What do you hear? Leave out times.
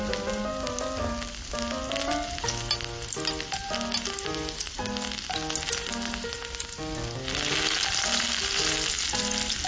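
Food sizzling in hot oil in a miniature steel wok, in two spells.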